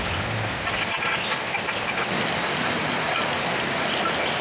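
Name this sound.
metal panel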